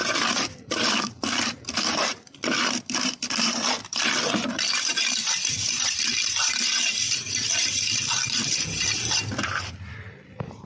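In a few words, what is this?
trowel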